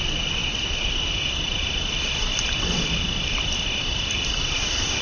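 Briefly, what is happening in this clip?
Steady, high chorus of night insects.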